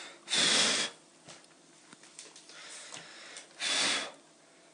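Short puffs of breath blown at a small wooden model-plane propeller to test that it spins freely. There are two puffs about three seconds apart, and a third starts at the very end.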